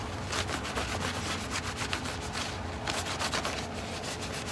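Cloth rag rubbing over ficus leaves in a run of quick, short wiping strokes, with a faint steady hum beneath.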